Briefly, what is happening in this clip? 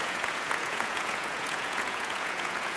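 Audience applauding steadily.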